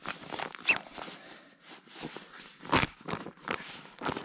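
Nylon fabric of an Exped pump bag rustling and crinkling in quick, irregular scrapes as it is handled and fitted to a sleeping mat's inflation valve, with one louder bump about three seconds in.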